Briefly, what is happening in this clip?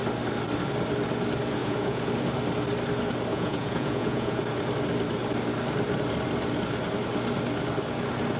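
Old horizontal milling machine running without cutting, its motor and freshly reassembled spindle giving a steady hum with a few constant tones. It is a test run to see whether the spindle bearings are set right.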